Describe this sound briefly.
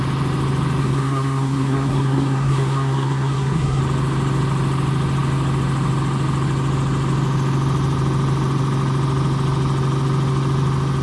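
Light helicopter's engine and rotors droning steadily, heard from inside the cabin in flight, with a strong low hum.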